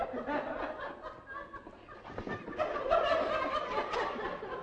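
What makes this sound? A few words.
laughter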